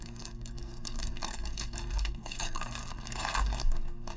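Foil wrapper of a 2020 Select football card pack being torn open and crinkled by hand, a dense crackling that peaks about three and a half seconds in and stops just before the end.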